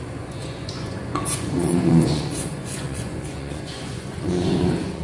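A puppy's soft, low growls, twice, over faint rustling and light clicks.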